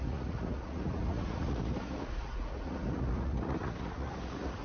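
Heavy wind buffeting the microphone on a ferry's open outer deck, over the rush of water along the hull as the ferry runs through rough sea.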